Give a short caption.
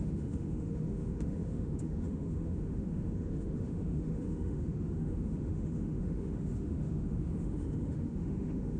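Steady roar of an Airbus A320 airliner heard from inside the passenger cabin on final approach: engine and airflow noise with a steady hum running through it.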